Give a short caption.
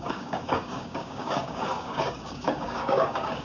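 Irregular rustling and light clicks of packaging being handled as a smart security camera and its cable are pulled out of their wrapping and box.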